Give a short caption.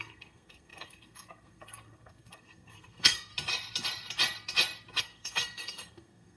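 Steel nuts, bolts and washers clinking and rattling against a hydraulic press's steel frame as they are fitted by hand: scattered light clicks.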